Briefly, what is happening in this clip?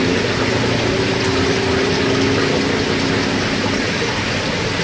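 Steady water noise from the aquarium tanks' filters and aeration, water splashing and bubbling.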